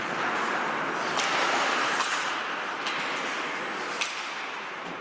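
Ice hockey play in a rink: skates scraping on the ice and about four sharp clacks of sticks and puck, over the steady noise of the arena.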